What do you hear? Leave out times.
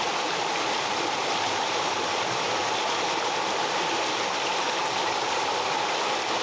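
Steady rushing of a forest stream, an even flow without breaks.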